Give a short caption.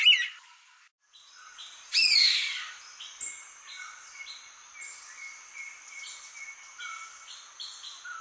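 Indian pitta calling.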